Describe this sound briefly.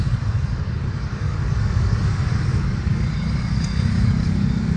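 Street traffic of motorbikes and scooters, a steady low engine rumble.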